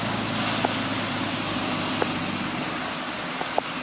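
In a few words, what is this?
car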